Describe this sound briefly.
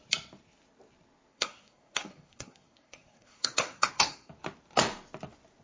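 A metal spoon clinking and scraping against a glass dish as halved cherry tomatoes are tossed in dressing, in irregular taps.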